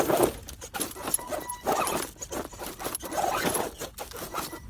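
RC rock crawler's brushed 540 electric motor and gear drivetrain whining in short on-off bursts while its tyres scrabble over rocks and gravel. The sound stops a little before the end.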